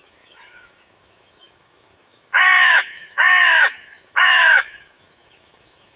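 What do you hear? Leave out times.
Common ravens calling while mobbing a Eurasian eagle owl.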